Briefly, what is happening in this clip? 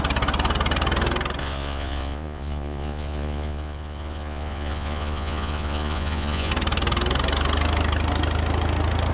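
Farmall tractor engine running steadily as the tractor is driven.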